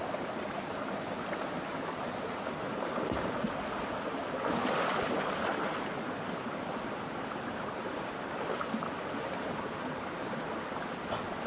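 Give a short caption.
Shallow stream running.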